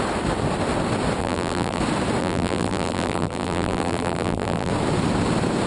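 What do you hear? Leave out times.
Steady wind rushing over the microphone of a Ducati Multistrada motorcycle on the move, with the bike's engine running underneath.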